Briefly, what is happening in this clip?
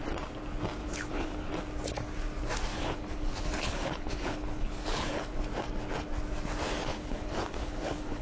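Frozen shaved ice coated in matcha powder being bitten and chewed close to the microphone: a dense run of crisp, cracking crunches, with a steady low hum underneath.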